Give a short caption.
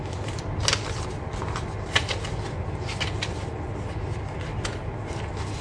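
Pages of a thick handmade paper-and-fabric journal being turned and handled: soft paper rustling with a few sharper flicks.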